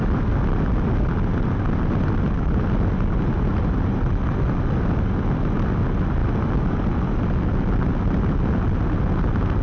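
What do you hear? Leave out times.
Steady, loud wind rush on a helmet-mounted microphone while riding a Can-Am Spyder F3 three-wheeled motorcycle at road speed, with the engine running underneath.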